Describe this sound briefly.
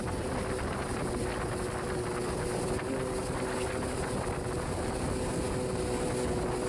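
1993 Kawasaki 650SX stand-up jet ski's two-stroke twin engine running at a steady cruising speed, over the rush of water and spray against the hull.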